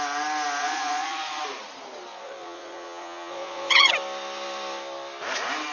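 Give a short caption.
Wood-Mizer LT15 Wide portable band sawmill cutting through a log: its engine runs steadily under load beneath the hiss of the band blade in the wood. The sound alternates between louder and quieter spells several times.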